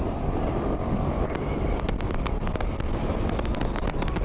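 Motorcycle riding at speed: wind buffeting the microphone over a low engine and road rumble, with a scatter of sharp crackles through the second half.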